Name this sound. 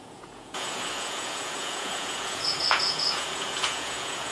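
cricket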